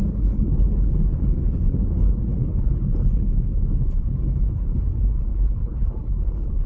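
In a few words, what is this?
car interior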